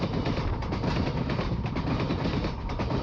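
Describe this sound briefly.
A diesel train approaches with a low rumble.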